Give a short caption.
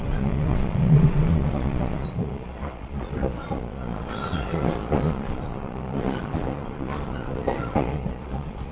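Running noise inside a moving Twilight Express 24-series sleeper car: a steady low rumble with the clatter of wheels over rail joints.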